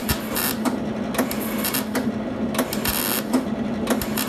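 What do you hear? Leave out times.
MIG welder stitch-welding car-body sheet metal in short crackling bursts.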